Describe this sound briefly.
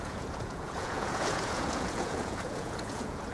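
Choppy sea water washing at the shore with wind buffeting the microphone: a steady rush.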